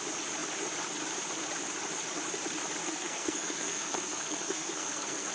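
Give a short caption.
Shallow river running over stones, a steady rush of flowing water.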